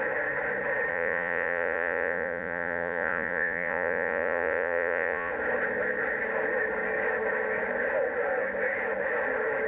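President HR2510 radio's receiver on 27.085 MHz (CB channel 11) putting out steady band static and hiss, with faint steady whining tones in it, while no station comes through clearly.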